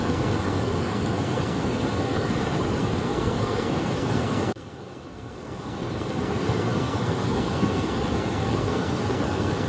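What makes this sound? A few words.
water cascade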